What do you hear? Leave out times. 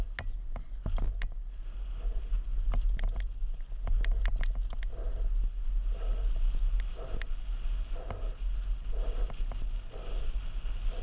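Downhill mountain bike riding fast over a dirt trail: heavy wind buffeting and rumble on the rider's camera, with tyres on dirt and frequent sharp clicks and rattles from the bike over bumps.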